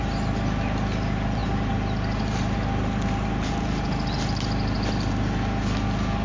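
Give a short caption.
Engine running steadily at constant speed, a low hum with a steady higher tone, with a few light clicks and knocks scattered through.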